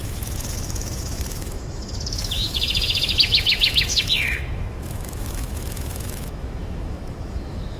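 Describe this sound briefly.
Outdoor nature ambience.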